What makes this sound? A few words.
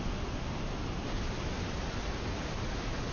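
pink noise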